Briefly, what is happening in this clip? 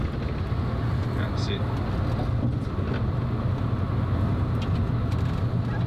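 Steady road noise of a moving vehicle at highway speed, heard from inside the cabin: a constant low hum with tyre and wind rush over it.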